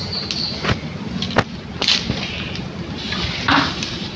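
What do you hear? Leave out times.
Handling noise: scattered sharp clicks and taps, about seven in all.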